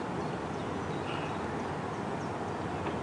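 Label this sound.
ambience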